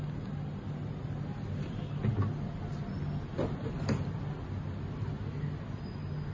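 A few light clicks and knocks, about three in all, as laparoscopic instruments are set into the notched holder of a sterilization tray, over a steady low hum.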